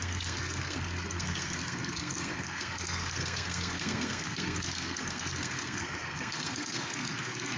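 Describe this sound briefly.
Steady rain falling, an even patter.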